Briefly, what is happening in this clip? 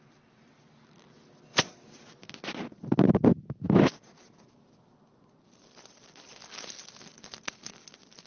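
Irregular rustling and crackling from a phone being handled and brushed against grass and fur, with several sudden muffled thumps.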